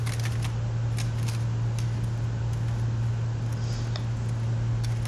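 Aluminium foil lids being pressed onto foil cake trays, giving a few faint crinkles and clicks over a steady low hum.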